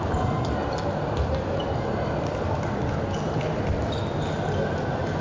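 Table tennis balls clicking off paddles and tables, scattered irregular clicks from several matches played at once in a large hall, over a steady hall din.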